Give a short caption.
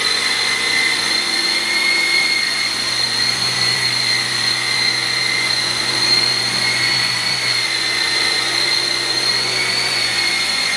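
E-Sky Hunter micro RC helicopter's electric motor and rotor running at flight speed: a steady high whine whose pitch wavers slightly as it hovers and moves about.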